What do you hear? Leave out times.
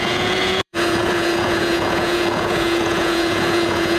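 Electric hand mixer running at a steady high speed, its beaters whipping instant coffee into a thick, creamy foam.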